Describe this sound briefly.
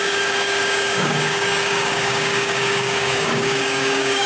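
3 kW air-cooled CNC router spindle running at speed, with a steady high whine and fan hiss.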